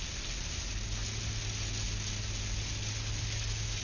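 Steady noise inside a moving car's cabin in the rain: a low engine and road hum under an even hiss from the wet road and the rain.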